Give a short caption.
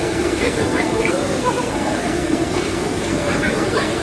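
Busy outdoor swimming-pool ambience: scattered voices of many people talking and calling across the pool over a steady rush of moving water.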